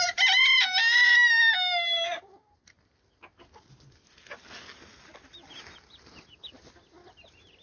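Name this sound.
rooster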